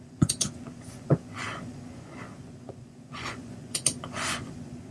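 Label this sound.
computer mouse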